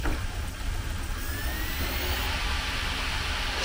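Verbatim slim external Blu-ray drive spinning up a disc to read it: a faint whir with a thin rising whine about one and a half seconds in.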